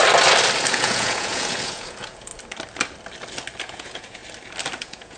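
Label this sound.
plastic bag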